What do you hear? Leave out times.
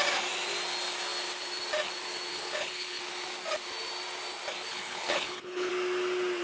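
Festool Domino joiner running with its dust extractor drawing through it, a steady mechanical whine with a couple of brief surges as mortises are plunged into the edge of a maple board.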